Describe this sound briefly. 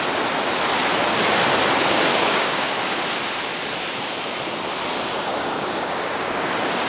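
Ocean surf.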